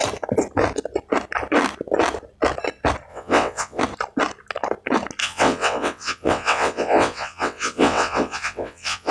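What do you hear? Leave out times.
Close-miked chewing of food by hand-fed mouthfuls, a steady run of crisp crunches bite after bite.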